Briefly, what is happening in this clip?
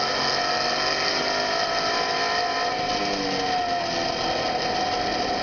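Small open-wheel race car's engine running hard at speed, heard from on board; its pitch drops and climbs back several times as the car lifts off and accelerates again through the corners.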